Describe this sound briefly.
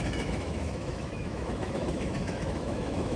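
A long freight train of boxcars and flatcars rolling past close by, its steel wheels running steadily on the rails.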